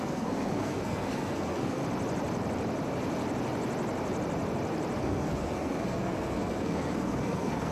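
Navy helicopter running on the ground during unloading, its engines and rotor making a steady, even rush of noise.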